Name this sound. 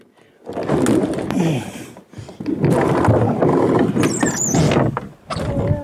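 canoe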